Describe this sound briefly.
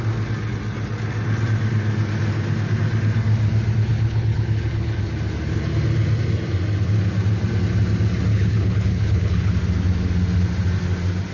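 Tunnel car wash equipment heard from inside the car: water spray and wash brushes working over the body.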